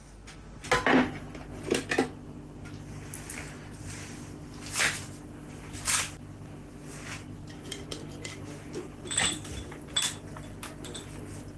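Several separate sharp knocks and clinks of kitchenware being handled and set down, the loudest about half a second in, over a faint steady hum.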